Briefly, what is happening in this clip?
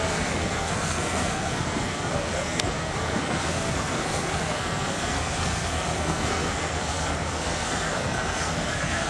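Riverside ambience: a steady hiss of wind on the microphone and moving water, under the low hum of a passing motorboat's engine.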